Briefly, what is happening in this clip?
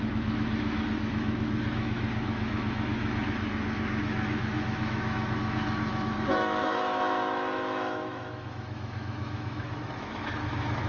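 Two GE Evolution-series (GEVO) diesel locomotives working at full throttle up a grade, a steady low diesel drone that grows louder as the train nears.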